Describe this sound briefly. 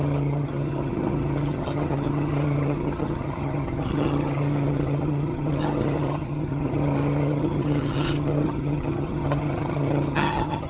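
2021 Polaris 570's engine running steadily under way on a rough trail, with a few short knocks from the machine hitting things along the trail.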